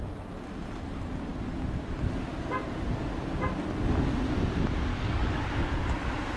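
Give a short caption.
City street traffic on wet pavement.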